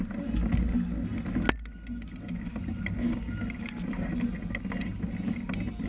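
Water rushing and splashing against the bow of a sea kayak under way, with a low rumble of wind on the microphone and frequent small sharp splashes from paddle strokes. A single sharp knock about one and a half seconds in.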